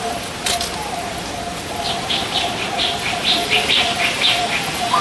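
A bird chirping a quick run of about eight short, high notes, over a faint steady wavering hum. A sharp click comes right at the start and another just under a second in.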